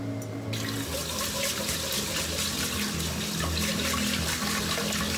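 Kitchen tap running into a metal rice-cooker pot while rice is swished and rinsed by hand; the water starts about half a second in and runs steadily.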